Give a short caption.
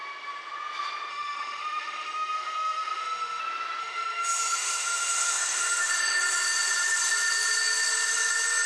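A Czech Railways passenger coach rolling past with a steady high-pitched wheel squeal.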